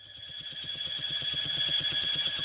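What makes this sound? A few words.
two-stroke engine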